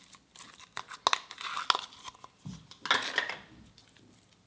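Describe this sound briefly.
Hands squishing, pressing and stretching slime over small foam beads, giving irregular squelching crackles and pops in bursts.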